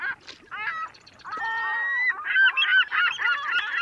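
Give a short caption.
Geese honking.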